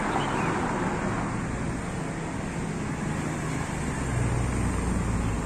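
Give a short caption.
Street traffic noise: a steady hum of road noise.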